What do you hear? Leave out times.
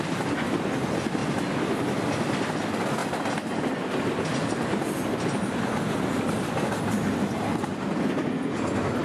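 Cars of a Norfolk Southern intermodal freight train rolling past, steel wheels clicking over the rail joints.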